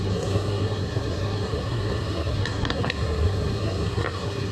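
Steady low background rumble with an even hiss, and a quick run of faint clicks about two and a half seconds in, with one more click about four seconds in.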